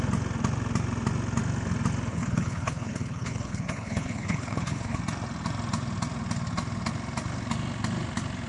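1964 Vespa 150 scooter's single-cylinder two-stroke engine idling steadily.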